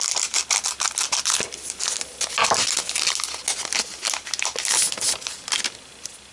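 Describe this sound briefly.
A foil booster pack wrapper being torn open and crinkled.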